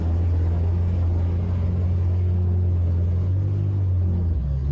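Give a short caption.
Demolition-derby minivan engines running and revving.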